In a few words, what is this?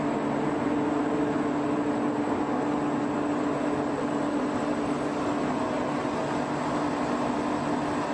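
machinery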